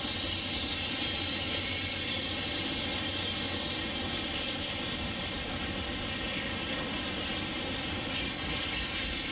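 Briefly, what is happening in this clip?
HO scale model freight train passing: the steady diesel engine sound of the lead BNSF GE locomotives, with covered hopper cars rolling along the track.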